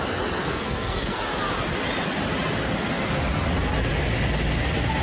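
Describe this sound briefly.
Steady outdoor noise with wind rumbling on the microphone.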